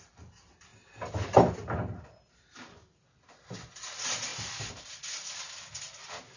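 Wax paper being pulled off its roll and handled, a crackly paper rustle from about three and a half seconds in. Before that come two brief handling sounds, the louder one about one and a half seconds in.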